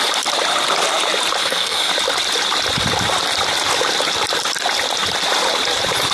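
Steady rush of flowing water, with a steady high whine and a few sharp clicks.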